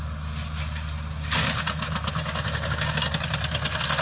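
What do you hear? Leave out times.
Kubota mini excavator's diesel engine running steadily while its Rockhound 40EX hydraulic flail mulcher head spins and shreds brush and weeds.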